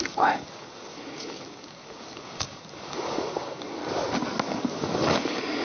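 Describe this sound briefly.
A knife blade scraping and digging into a crumbly bank of gravelly soil, with loose grit and small stones trickling and clattering down. It comes in irregular bursts with scattered sharp clicks.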